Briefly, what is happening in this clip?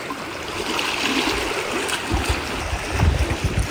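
Shallow seawater in a rock pool splashing and trickling as an eel is grabbed and lifted with long tongs.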